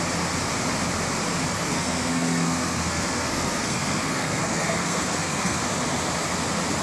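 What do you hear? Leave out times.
Whitewater of a river in flood, swollen by rain and snowmelt: a steady, loud rush of rapids and a standing wave. A low hum comes and goes underneath.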